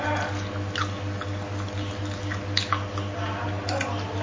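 Close-up wet chewing and lip-smacking of someone eating fried meatballs with duck egg, with a few sharp mouth clicks, over a steady low hum.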